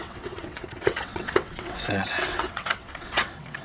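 Plastic casing of a Behringer U-Phoria UM2 audio interface clicking and scraping in the hands as it is pried apart and its clip worked loose, with a sharper click near the end.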